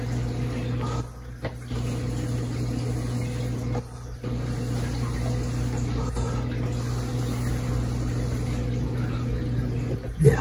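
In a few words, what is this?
blowing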